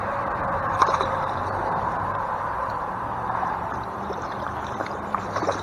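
Steady rush of flowing stream water, with a few faint clicks and splashes from a hooked trout thrashing at the surface.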